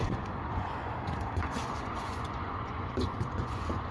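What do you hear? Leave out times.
Scattered clicks, knocks and rattles of a metal camera tripod being handled and its legs set up, over a steady background hiss.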